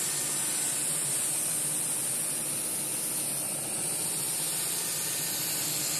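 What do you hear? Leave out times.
SUDA A7S ATC CNC router running: its spindle turns a cutter through a wood-based panel sheet, giving a steady, loud machine noise with a strong high hiss over a low hum.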